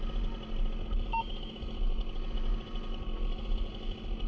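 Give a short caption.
An engine running steadily at idle, a constant mechanical hum.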